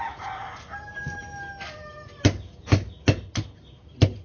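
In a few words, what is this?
hammer on anvil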